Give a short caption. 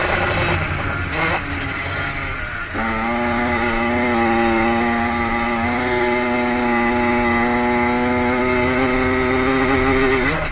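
Two-stroke dirt bike engine under hard throttle, its pitch climbing as it revs out and dropping back at each gear change.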